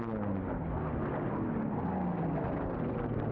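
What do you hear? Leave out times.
Piston-engined Unlimited-class racing warbirds passing at high speed one after another, each engine's drone falling in pitch as it goes by. The loud, overlapping engine noise keeps going between passes.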